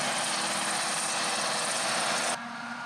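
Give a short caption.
Claas Jaguar 970 forage harvester chopping maize: a loud, steady mixture of engine and cutting machinery with several whining tones.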